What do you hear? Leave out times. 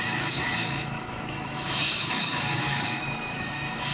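A wood lathe runs with a steady hum while a bowl gouge cuts the outside of a spinning cherry bowl.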